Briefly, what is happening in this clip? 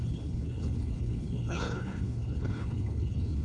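A man's sharp, breathy exhales during push-ups, three of them, over a steady low rumble.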